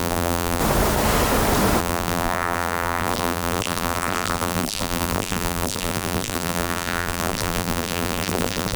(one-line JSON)
{"title": "Berlin: Vermessungspunkt Maybachufer / Bürknerstraße - Klangvermessung Kreuzkölln ::: 25.04.2012 ::: 01:50", "date": "2012-04-25 01:50:00", "latitude": "52.49", "longitude": "13.43", "altitude": "39", "timezone": "Europe/Berlin"}